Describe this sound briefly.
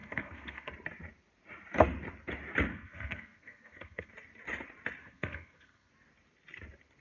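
A Pokémon card pack being torn open by hand: the wrapper crinkling and crackling in irregular bursts.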